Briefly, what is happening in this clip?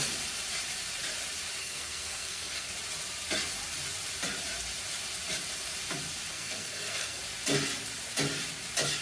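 Seasoned ground chicken breast sizzling steadily on a hot round flat-top griddle.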